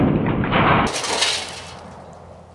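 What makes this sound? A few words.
shotgun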